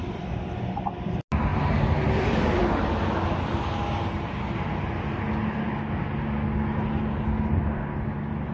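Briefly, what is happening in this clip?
Steady road traffic noise from passing cars.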